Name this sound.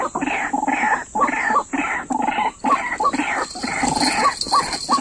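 waterhen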